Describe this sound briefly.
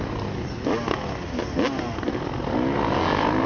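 Yamaha YZ250 two-stroke single-cylinder dirt bike engine revving hard under racing throttle, its pitch climbing through long pulls and dropping with each shift or throttle lift.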